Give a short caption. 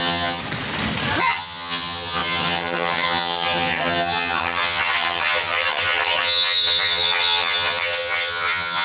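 Youth basketball game on a hardwood gym floor: a ball bouncing, sneakers squeaking and thudding on the court, and players and onlookers calling out in the echoing hall.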